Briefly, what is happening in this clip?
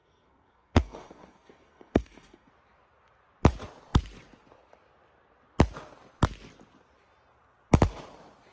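Consumer firework cake, the 'Addicted to Willows' willow cake, firing its shots one after another.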